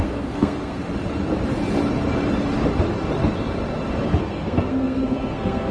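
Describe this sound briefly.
JR 381 series 'Super Yakumo' electric limited express train running past along the platform, with a steady rumble, a low hum and irregular clacks of the wheels over rail joints.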